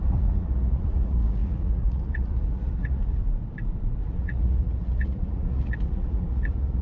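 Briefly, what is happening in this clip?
Steady low road and tyre rumble inside the cabin of a moving Tesla Model X electric SUV, with no engine note.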